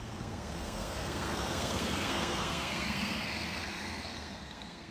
Sound effects > Vehicles
Car accelerating on Hervannan valtaväylä
Car driving sound on a slightly wet road. Recorded outdoors on Hervannan valtaväylä road in Hervanta, Tampere using an iPhone 14 Pro for a university vehicle classification project.